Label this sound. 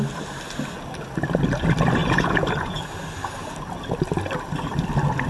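scuba bubbles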